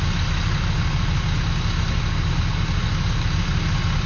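Heavy truck diesel engines running steadily at idle, a constant low rumble under an even hiss.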